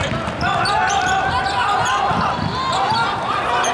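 A basketball being dribbled on a hardwood court, a run of repeated bounces, under the mixed shouting and chatter of an arena crowd.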